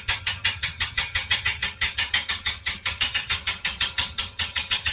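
Hand winch being cranked, its ratchet pawl clicking steadily about six times a second as it draws in the cable that tilts the solar panel frame back.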